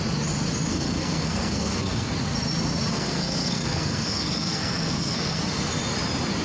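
Outdoor ambience: insects calling in high, thin, steady tones that come and go, over a steady low background noise.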